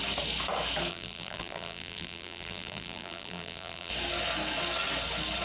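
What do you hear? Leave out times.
Tortilla frying in butter in a pan, a steady sizzle, with a few sharp clicks scattered through.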